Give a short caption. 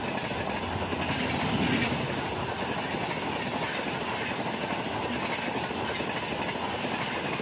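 WAP-7 electric locomotive's air horn sounding in two blasts.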